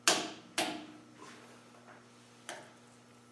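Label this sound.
ratchet wrench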